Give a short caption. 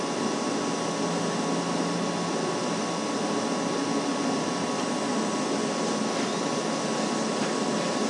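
Steady rushing noise from a bald eagle nest-cam microphone, with a faint steady hum tone.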